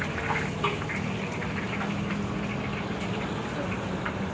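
A motor running with a steady low hum, with scattered light metal clinks from a ladle and a wire grill basket.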